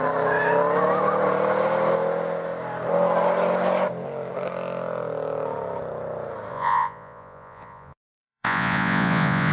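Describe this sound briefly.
Subaru Impreza WRX driven hard through tight cone turns: its tyres squeal and its turbocharged flat-four engine revs up and down.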